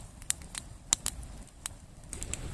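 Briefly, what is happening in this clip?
Irregular crackling with many sharp clicks over a low rumble.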